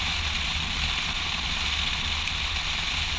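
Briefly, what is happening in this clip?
Steady wind buffeting and tyre-on-asphalt road noise from a moving car, picked up by a camera mounted on the outside of the front wing beside the front wheel, with a deep rumble and a constant hiss.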